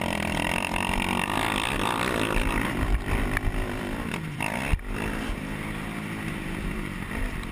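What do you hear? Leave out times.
Racing quad's engine run hard, its pitch rising and falling again and again as the throttle opens and closes and it shifts through the gears, heard close up from on board.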